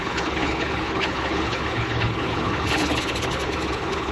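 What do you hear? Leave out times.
Rollback tow truck's engine idling steadily at a distance, with a few faint clicks and clanks from the wheel tie-down straps being fastened and tightened at intervals.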